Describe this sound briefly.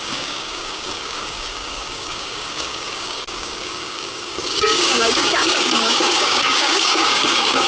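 Sliced shallots, garlic and lemongrass sizzling in hot oil in an aluminium pot while a metal ladle stirs and scrapes them.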